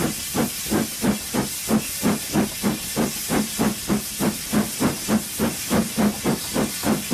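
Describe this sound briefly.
Stanier Black 5 4-6-0 steam locomotive No. 45428 working hard, heard close up from the first carriage.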